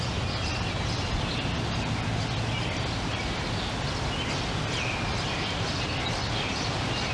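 Outdoor ambience: a steady low hum with short faint bird chirps over it.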